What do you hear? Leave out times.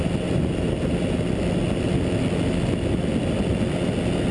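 Pegasus Quik flexwing microlight's Rotax 912 engine and propeller droning steadily at cruise power, with wind rushing over the microphone.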